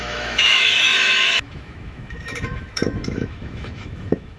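Bench grinder motor running, with the painted steel helmet pressed against its wheel for about a second, grinding off paint. The grinding stops abruptly, followed by soft cloth rubbing on the helmet and a few light clinks.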